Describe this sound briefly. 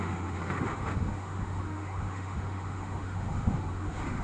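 Komatsu PC200 hydraulic excavator's diesel engine running steadily while its bucket scrapes and knocks against broken asphalt chunks, with repeated clanks and thuds.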